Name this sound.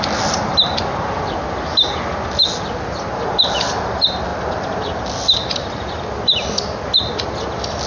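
bird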